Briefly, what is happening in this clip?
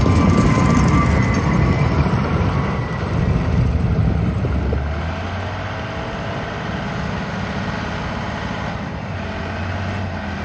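Komatsu WA100 wheel loader's 4.9-litre diesel engine running, heard from the driver's seat.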